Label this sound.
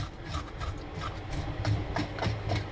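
fish scaling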